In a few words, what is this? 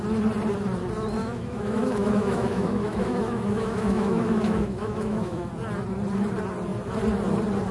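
bee swarm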